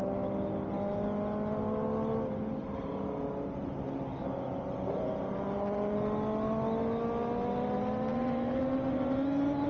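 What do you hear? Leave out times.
Motorcycle engines running hard at highway speed, more than one engine tone overlapping and climbing slowly in pitch as they accelerate, over a steady rush of wind noise.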